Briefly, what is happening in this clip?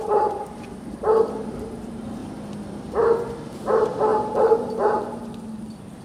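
A dog barking again and again in short runs of two to four barks, over a faint low hum.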